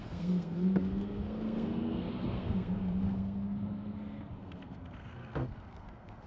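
Electric Minn Kota trolling motor running with a steady hum that starts about half a second in, dips briefly in pitch midway and fades out about four and a half seconds in. A few light knocks on the boat hull are heard as well.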